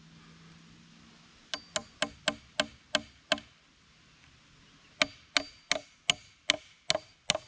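An Estwing hatchet used as a hammer, driving a nail into wood. Two quick runs of sharp blows, about three a second: seven blows starting about one and a half seconds in, then after a short pause eight more. Each blow has a brief metallic ring from the nail.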